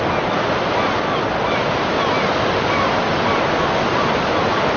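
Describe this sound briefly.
Steady rush of sea water and wind from a sailboat under way, with scattered short high chirps.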